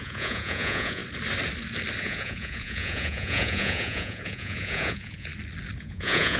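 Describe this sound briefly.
Hands cleaning a freshly picked porcini (Boletus edulis) mushroom.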